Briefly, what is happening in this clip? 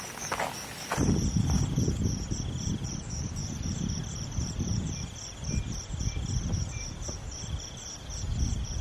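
Insects trilling with a fast, steady pulse over an uneven low rumble.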